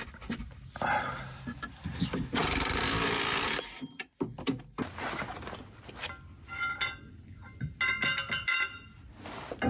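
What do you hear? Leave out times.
3/8-inch cordless ratchet working seized, rusty bolts under a van.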